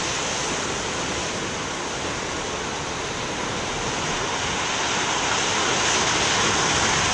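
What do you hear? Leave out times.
Big wind-whipped ocean waves breaking on a rocky shore.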